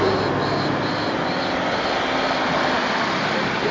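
Steady drone of a propeller airplane flying past, with a faint high chirping that pulses about two to three times a second in the first half and a knock just after the start.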